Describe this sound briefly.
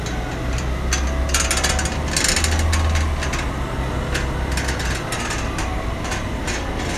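Street noise.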